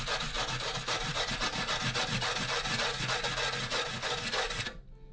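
Wire brush scrubbed hard back and forth over a fresh MIG weld seam on a steel mower deck, cleaning off spatter and scale. It makes a rough, rapid scraping that stops abruptly about four and a half seconds in.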